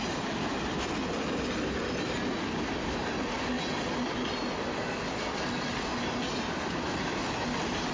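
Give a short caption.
Railroad tank cars of a freight train rolling past: steady, loud noise of steel wheels running on the rails.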